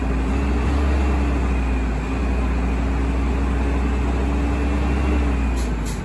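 Diesel transit bus engine running steadily with a strong low drone and a faint high whine, dropping off just before the end.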